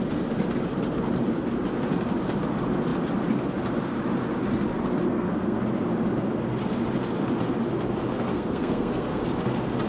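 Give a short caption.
Solar-powered electric miniature railway train running along its narrow-gauge track.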